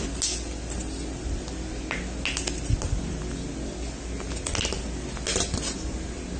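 Kinder Joy egg's foil wrapper being peeled off the plastic egg by hand: scattered sharp crinkles and crackles, with a cluster of them a little before the end.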